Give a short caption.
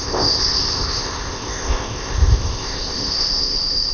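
A small handheld blue-lit electric skin-care device gives a steady, high-pitched hiss-like whir that swells and fades.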